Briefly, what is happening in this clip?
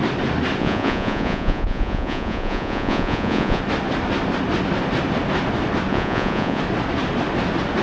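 Double-headed steam-hauled passenger train, locomotives 3016 and 3642, climbing a steep grade, heard from a carriage window: a loud, continuous din of the engines working and the wheels running on the rails.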